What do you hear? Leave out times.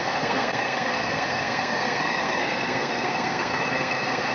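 Busbar laser welding station running: steady machine noise with a thin high whine.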